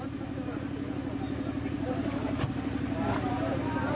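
An engine running steadily at idle, an even low pulsing drone, with two sharp clicks, one just after the start and one about two and a half seconds in.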